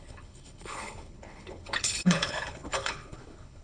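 Metal hand tools and bolt hardware clinking against each other and the engine parts during alternator refitting. One sharp, ringing clank comes about two seconds in, followed by a few lighter clicks.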